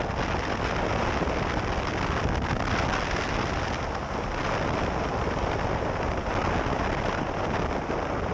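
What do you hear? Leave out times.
Wind buffeting the chest-mounted camera's microphone as a Kawasaki Ninja 300 is ridden, with the motorcycle's parallel-twin engine running underneath.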